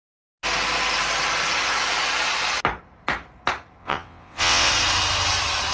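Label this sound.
hatchet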